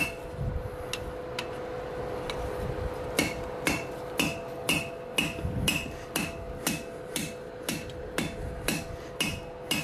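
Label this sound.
hammer and anvil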